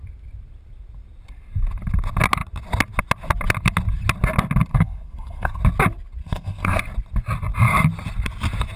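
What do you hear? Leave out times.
Irregular knocking and clattering around a kayak, with water splashing.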